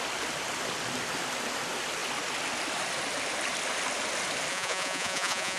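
Steady rushing hiss of a small stream's running water, even throughout.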